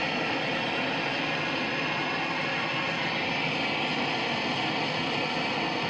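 Steady hiss and rush of a handheld gas torch flame burning on a mold, running evenly throughout as molten silver is poured from a crucible.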